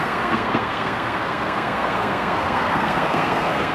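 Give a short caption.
Steady roadside traffic noise mixed with indistinct chatter of people nearby.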